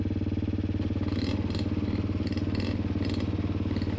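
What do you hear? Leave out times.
Motorcycle engine running under way.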